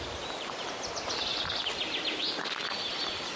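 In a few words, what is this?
bird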